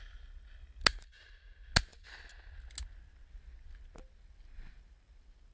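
An over-and-under shotgun, a Miroku MK70, fired twice in quick succession, the two shots about a second apart, with fainter single cracks around them.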